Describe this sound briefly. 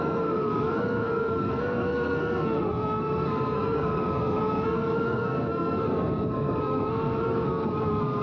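FPV cinewhoop drone's small brushless motors and ducted propellers whining in flight, a steady hum with two main tones whose pitch wavers slightly as the throttle changes, heard close from the camera on the drone.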